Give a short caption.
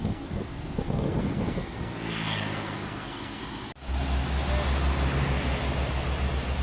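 Asphalt distributor truck running with a steady engine hum.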